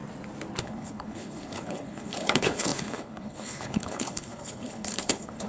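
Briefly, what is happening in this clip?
Handling noise as a laptop and a cardboard shipping box are moved about on a wooden desk: scattered knocks, taps and scrapes.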